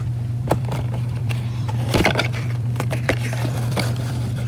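Cardboard box being handled and its end flap prised open: scattered light clicks and taps, with one sharper snap about one and a half seconds in, over a steady low hum.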